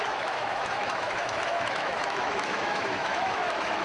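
Football crowd celebrating a goal: many people clapping and cheering at once, a steady wash of applause with the shouting of massed voices.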